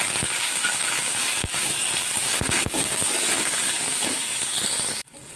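Curry leaves and sliced shallots sizzling in hot oil in a steel kadai, a steady frying hiss with sharp pops and crackles every second or so as they are stirred. The sizzle cuts off suddenly about five seconds in.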